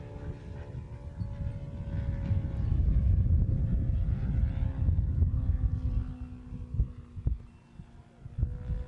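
A radio-controlled model airplane's engine drones in the air, its pitch falling slowly, with heavy wind rumble on the microphone. A few short knocks come late on.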